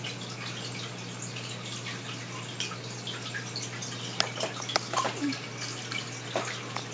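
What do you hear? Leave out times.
Aquarium filter running: faint trickling and dripping water over a steady low electrical hum, with scattered light ticks.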